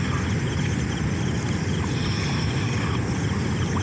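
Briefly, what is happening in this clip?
Steady low outdoor background rumble at a lakeshore.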